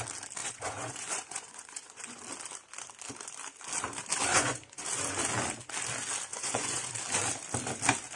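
A clear plastic bag crinkling in irregular bursts as the circuit board sealed inside it is handled and turned over. The loudest crinkles come about four and a half seconds in and again near the end.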